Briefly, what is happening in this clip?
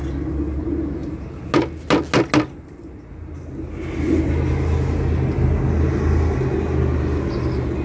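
A metal part being swished and rinsed by hand in a tray of cleaning fluid, over a steady low rumble.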